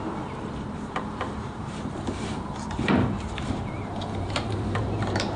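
Small clicks and knocks of a plastic pipe bracket and PEX tubing being handled against a wooden block, with one louder knock about three seconds in.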